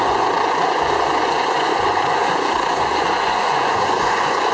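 Eurocopter Dauphin-family helicopter with a fenestron tail rotor, running at flight rotor speed while hovering low and setting down: a steady, loud rush of rotor and turbine noise with a faint whine on top.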